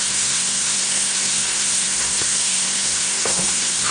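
Crushed pearl onions and garlic sizzling in hot oil in a stainless steel pan: a steady high hiss with a few faint clicks, the onions frying until they soften.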